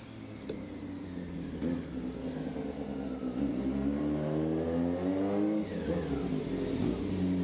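Motorcycle engine running as the bike rides up, its pitch rising with the throttle from about three seconds in, then holding steady. The engine stops suddenly near the end, followed by a few light clicks and knocks.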